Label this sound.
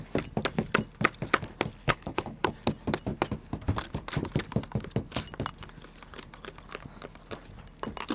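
ice scraper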